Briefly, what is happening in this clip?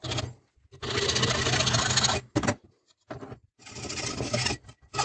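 Hand hacksaw sawing through a block of wood held in a bench vise, heard as spells of scraping strokes that break off abruptly between them.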